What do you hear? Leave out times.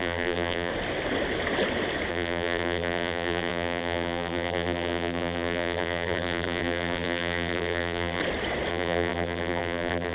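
Shallow creek water rushing steadily over rocky riffles.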